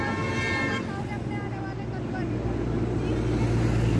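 A horn sounds one steady toot for about a second, then stops, leaving outdoor background noise with a low rumble that grows near the end.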